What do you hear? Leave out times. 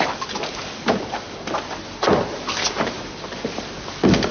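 Several people's footsteps going up a staircase and across a landing, a run of uneven knocks and taps.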